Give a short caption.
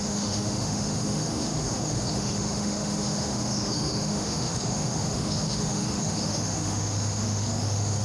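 Steady, even chorus of insects calling in a high register, with a low steady hum underneath.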